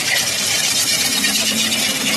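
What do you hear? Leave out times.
Semogue shaving brush working lather onto the face: a faint, irregular crackly swishing of bristles and foam on skin and stubble, with a faint steady hum behind it.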